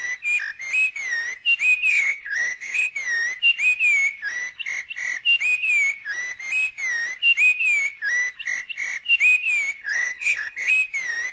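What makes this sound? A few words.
whistle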